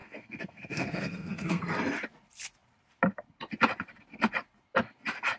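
A hand tool scraping along a wooden strip held in a vise: one long stroke lasting over a second, then a series of short scrapes and clicks.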